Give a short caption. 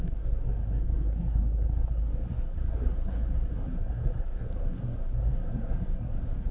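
Steady low rumble of engine and road noise inside a moving bus at highway speed.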